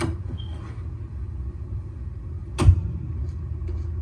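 Steady low rumble of a car, with a sharp click just after the start and a single heavy thump about three seconds in.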